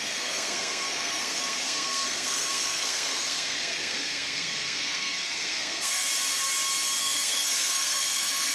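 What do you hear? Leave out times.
StrojCAD D9 double-bladed circular sawmill sawing a spruce log: a loud, steady noise with a faint whine from the running blades.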